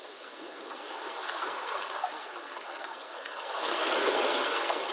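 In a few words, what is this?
water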